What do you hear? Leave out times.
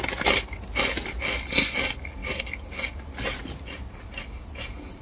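A person chewing a mouthful of Ruffles ridged potato chips.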